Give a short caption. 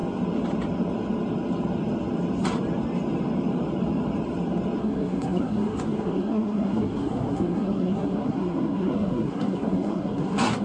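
Cabin noise of a Boeing 737-700 in its climb after takeoff: the CFM56-7B turbofans and rushing air make a steady, unchanging rumble.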